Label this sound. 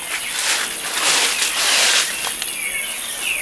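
bird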